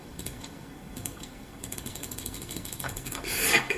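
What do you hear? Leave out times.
Scattered short clicks as chips are placed on the betting spots of an online live-blackjack table.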